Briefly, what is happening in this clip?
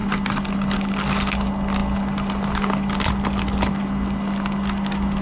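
Plastic fish-shipping bags crinkling and crackling as they are handled over a stainless steel pot.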